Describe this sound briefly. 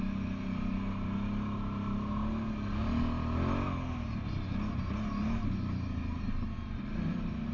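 Kawasaki Brute Force 750 ATV's V-twin engine running steadily under way, its note rising and falling a little as the throttle changes.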